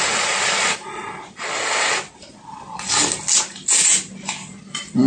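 Instant noodles being slurped from a bowl of broth: long noisy slurps, then sharper, quicker sucking slurps about three seconds in. A short low hum comes near the end.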